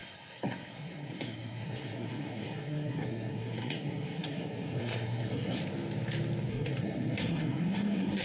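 Footsteps on a cobbled street, a step every half second or so, over a low sustained orchestral underscore that swells slowly.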